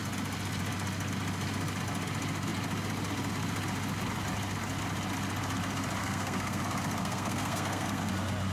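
Kubota rice combine harvester's engine running steadily under load while its cutting header and threshing drum turn, cutting standing rice. The low, steady drone grows slightly louder as the machine comes closer.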